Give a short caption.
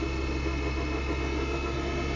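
Audi 80 B4's damaged CGT five-speed gearbox droning in fifth gear under way, with the engine and road rumble beneath.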